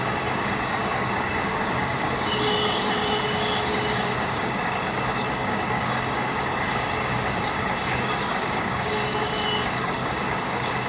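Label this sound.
bus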